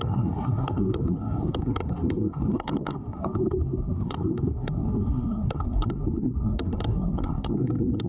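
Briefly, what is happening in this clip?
Steady, muffled wind and road noise on a bike-mounted camera while riding along an asphalt lane: wind buffeting the microphone over the rumble of the tyres, with frequent small clicks and rattles from the bike going over the rough surface.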